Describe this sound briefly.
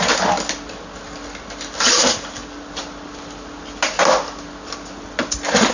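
A kitten at play.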